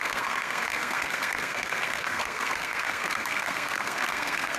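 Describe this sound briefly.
Theatre audience applauding, a dense, steady sound of many hands clapping.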